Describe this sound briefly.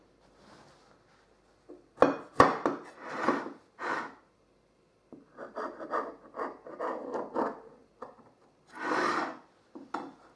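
Large kitchen knife cutting through a baked pumpkin pie and scraping against the pastry and the ceramic flan dish, in several scraping strokes with short pauses between them.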